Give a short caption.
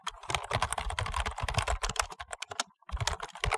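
Typing on a computer keyboard: rapid key clicks in two runs.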